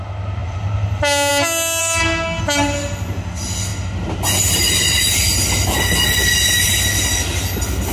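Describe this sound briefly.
A train passing through a station.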